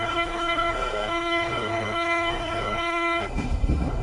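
A loud, steady chord of several held tones that stops abruptly about three and a half seconds in, followed by a rougher rumbling noise.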